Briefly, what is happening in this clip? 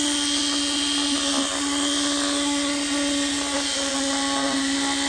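Concrete poker vibrator running with a steady high hum in fresh concrete, compacting it around the rails of the new point.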